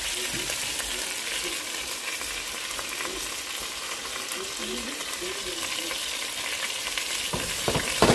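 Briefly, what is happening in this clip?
Skin-on chicken thighs sizzling steadily as they fry in hot oil in a pot, with a few sharp knocks and clicks from metal tongs lifting pieces out.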